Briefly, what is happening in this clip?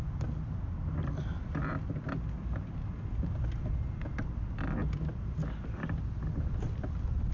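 Quickie power wheelchair driving over uneven grass: a steady low rumble from its drive motors and wheels.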